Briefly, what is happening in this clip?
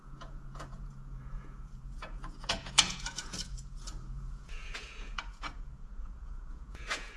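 Laser-cut steel bracket plates clinking and knocking against each other and the metal bench as they are handled and slotted together, in scattered sharp taps.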